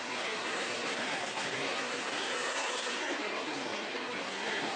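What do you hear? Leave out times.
Double-stack intermodal freight cars rolling past close by at speed: a steady clatter of steel wheels over the rail joints over a deep rumble, with wavering squeals from the wheels.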